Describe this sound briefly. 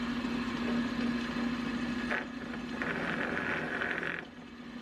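Drill press motor running with a steady hum while its twist bit bores into a wooden handle.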